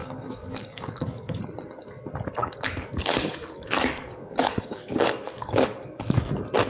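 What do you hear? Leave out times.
A person chewing rice and fried vegetables with the mouth open, with wet smacks and crunchy bites.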